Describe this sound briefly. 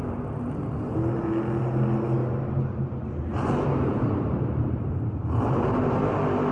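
Megalodon monster truck's supercharged V8 engine revving hard and running at high power.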